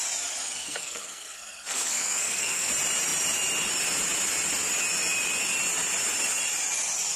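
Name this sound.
angle grinder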